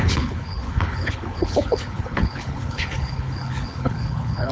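A basketball thudding a few times on a concrete driveway, the knocks spaced unevenly over the first couple of seconds, after the fading tail of a loud crash. A faint high chirp repeats steadily in the background.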